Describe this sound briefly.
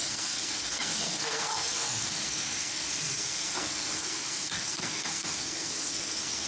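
Potato fries sizzling in hot oil in a kadhai as they are lifted out, with a metal spatula clinking and scraping now and then.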